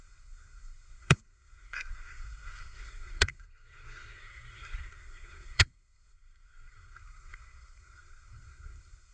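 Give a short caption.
Skis sliding and scraping over snow.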